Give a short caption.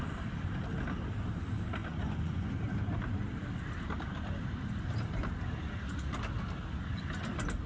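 Steady running rumble of a 15-inch-gauge miniature railway train on the move, heard from on board.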